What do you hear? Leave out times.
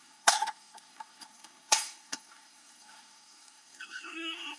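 Scattered sharp clinks and knocks of metal and glass as a samovar and glass teapot are handled.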